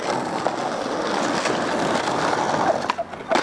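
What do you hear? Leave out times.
Skateboard wheels rolling on asphalt: a steady rolling noise with scattered sharp clicks.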